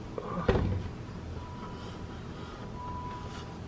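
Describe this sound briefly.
Kitchen handling of the container for homemade yogurt being set up to ferment.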